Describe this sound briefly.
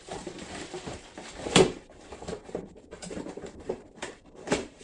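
Rustling and handling noise from unpacking a cardboard box and a plastic decoration: scattered crinkles and scrapes.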